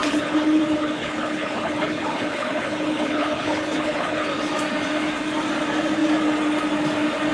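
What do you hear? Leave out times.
A steady machine hum at one unchanging pitch, with faint voices in the background.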